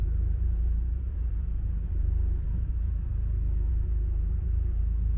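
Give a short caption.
Outdoor street ambience dominated by a steady low rumble, with no distinct events standing out.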